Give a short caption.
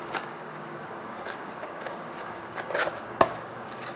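Cardboard box and paper packaging handled by hand: scattered light clicks, taps and scrapes.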